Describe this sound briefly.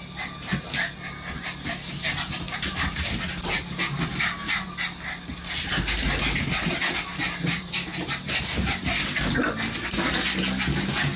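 Chow chow puppies panting and scuffling at play, with a steady patter of many quick ticks and rustles.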